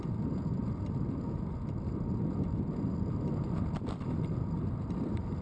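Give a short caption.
Wind rushing over a handlebar-mounted GoPro Hero 2 on a moving bicycle, with road rumble and vibration from the tyres.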